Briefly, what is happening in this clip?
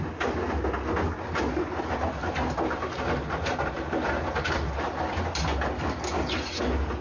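Haier HW80-B14979-S front-loading washing machine in its wash cycle: the drum tumbles wet laundry, with water sloshing and small knocks.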